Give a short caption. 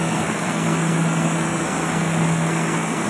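Seed cleaning and grading plant machinery running.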